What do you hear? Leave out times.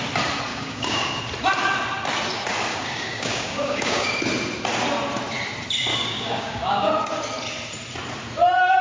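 Doubles badminton rally in a reverberant indoor hall: repeated sharp racket strikes on the shuttlecock and thuds of players' feet on the court.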